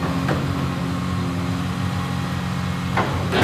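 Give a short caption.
Caterpillar hydraulic excavator's diesel engine running steadily as the machine works. Several sharp knocks and clanks cut across it.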